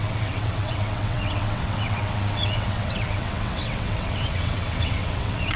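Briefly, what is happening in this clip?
Birds chirping in short scattered calls over a steady low rumble from the approaching freight train's diesel locomotives.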